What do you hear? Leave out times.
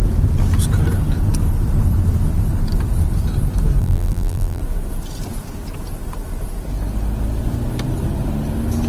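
Car interior road noise while driving: a steady low rumble of engine and tyres.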